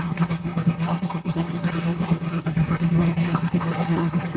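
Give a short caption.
Aquarium water circulation: a steady bubbling, gurgling water noise with a constant low hum from the tank's pump running underneath.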